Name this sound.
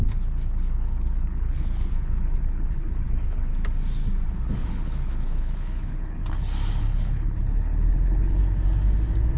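car engine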